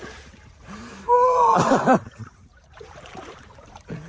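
A man's short, high yell about a second in, over the steady rush of flowing creek water.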